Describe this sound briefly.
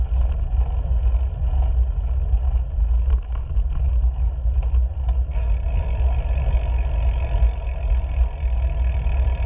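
Wind buffeting the microphone of a camera mounted on a moving bicycle, a steady heavy rumble, with road and tyre noise.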